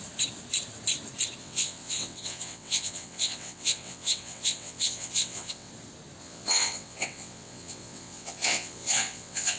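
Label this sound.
metal parts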